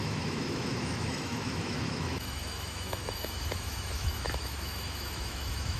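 A steady rush of a shallow stream running over rocks. About two and a half seconds in it gives way to forest ambience: a steady high insect drone over a low rumble, with a few short chirps or ticks.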